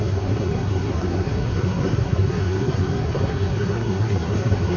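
Steady cockpit noise of an Airbus A320 flight simulator on short final: an even low rumble of simulated engines and airflow with a faint hum underneath.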